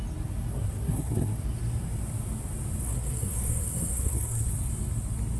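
Car driving on a paved road, heard from inside the cabin: a steady low rumble of engine and tyres.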